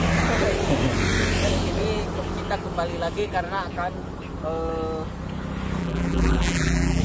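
Small motor scooters passing close by on a paved road, their engines humming low throughout: one goes by about a second in and another swells up near the end. Short vocal sounds come in between, in the middle.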